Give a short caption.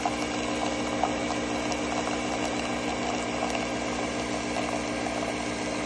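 Nespresso capsule coffee machine brewing.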